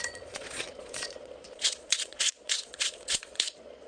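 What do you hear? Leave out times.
Mixing a seasoning sauce in a small ceramic bowl: chili flakes poured in, a run of quick clicks.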